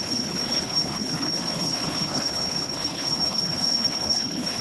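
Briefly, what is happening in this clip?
Potato washing line running: a steady rush of machinery and churning, frothing wash water, with a steady high-pitched whine over it.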